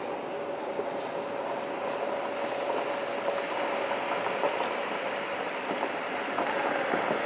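Lada Niva running at low speed across loose gravel, its engine a steady drone under the crackle of stones under the tyres, which grows busier near the end as it comes closer. A faint high chirp repeats about every two-thirds of a second.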